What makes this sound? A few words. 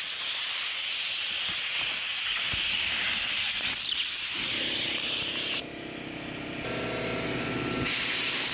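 compressed air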